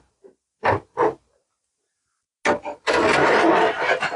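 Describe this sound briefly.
Handling noise as the camera is picked up and repositioned: a few short knocks and rubs.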